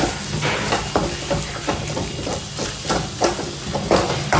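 Spatula stirring and scraping masala in a kadhai that is not non-stick, making irregular light knocks against the pan with faint sizzling, the strongest knocks near the end. The spices are sticking and burning on the pan.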